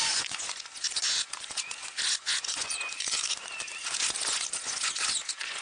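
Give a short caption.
Sped-up sound of wood-framing work: a dense, rapid clatter of knocks and clicks from tools and lumber, with high squeaks running through it.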